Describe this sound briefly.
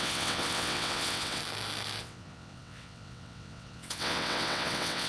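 Millermatic 211 MIG welder running 0.030 in solid steel wire on mild steel.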